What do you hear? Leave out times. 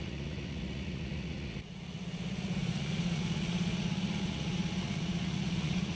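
Small floatplane's piston engine and propeller droning steadily in flight, with wind rushing past.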